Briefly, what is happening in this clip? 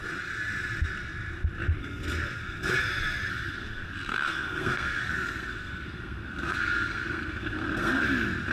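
Several motocross motorcycle engines running at a starting line, revved up and down again and again, with the loudness swelling and dropping with each rev.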